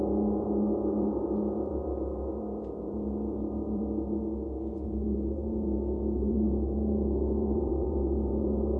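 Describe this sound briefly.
Large symphonic and Chau gongs played with soft felt mallets, ringing in one continuous deep wash of many overlapping tones that the steady strokes keep going.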